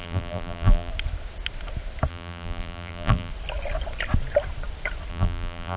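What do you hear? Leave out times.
Underwater sound picked up by a GoPro in its housing while snorkeling.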